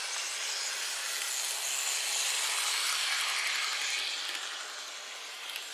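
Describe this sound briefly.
N-gauge model tram running along the track, its small electric motor whirring.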